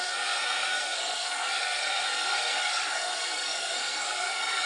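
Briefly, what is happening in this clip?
Small handheld craft heat-tool dryer blowing steadily over wet acrylic paint: a constant rush of air with a steady motor whine.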